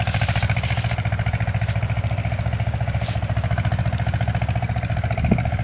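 An engine running steadily with a fast, even chugging pulse. There is a short knock about five and a half seconds in.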